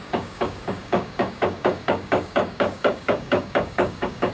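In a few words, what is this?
hammer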